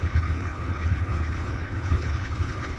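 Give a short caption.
Kawasaki motorcycle riding on the road with heavy wind rumble on the microphone over the engine.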